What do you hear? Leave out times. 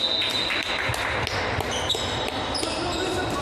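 Handball game in a large, echoing sports hall: players' shouts and calls, the ball bouncing on the court, and three short, high referee's whistle blasts.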